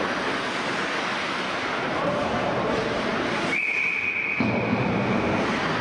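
An ice hockey referee's whistle blown in one long, steady blast starting about three and a half seconds in, over a steady rushing rink noise.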